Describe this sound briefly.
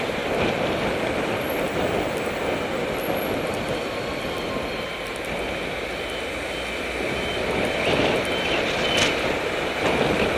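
Steady rushing wind noise on a bicycle-mounted action camera's microphone while riding, mixed with the noise of passing city traffic.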